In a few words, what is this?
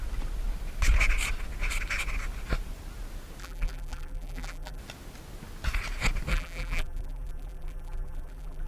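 breathing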